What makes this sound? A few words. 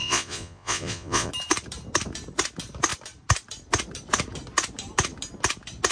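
submachine gun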